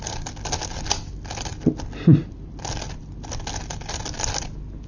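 Plastic Megaminx puzzle faces being turned quickly by hand in a run of moves: short bursts of rasping, clicking plastic with brief pauses between them. About two seconds in there is a brief low sound.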